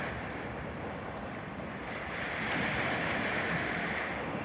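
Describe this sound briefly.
Small sea waves breaking and washing up onto a sandy beach.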